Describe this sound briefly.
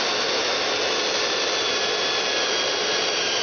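Dumore toolpost grinder running, its wheel taking light cuts on the 60-degree headstock center of a South Bend 9-inch lathe: a steady hissing grind with a faint whine that wavers slightly in pitch.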